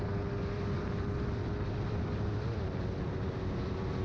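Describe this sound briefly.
Small single-cylinder underbone motorcycle engine held at steady high revs at road speed, with wind noise over the microphone.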